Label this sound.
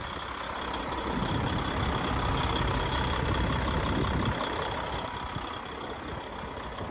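truck engine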